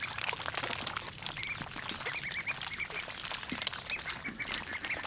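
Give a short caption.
White domestic ducklings dabbling in muddy shallow water, their bills making rapid wet clicks and slurps.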